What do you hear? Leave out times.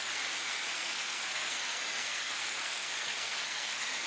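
Heavy rain falling on a corrugated metal roof, a loud, steady hiss without a break.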